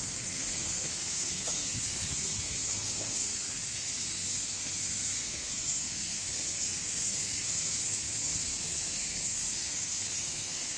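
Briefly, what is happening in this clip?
A huge flock of common starlings chattering together in a tree: a dense, steady wall of high squeaks and whistles that never lets up.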